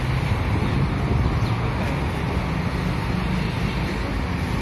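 Steady roadside traffic noise with wind on the microphone, and a vehicle engine's low hum a little stronger for the first few seconds.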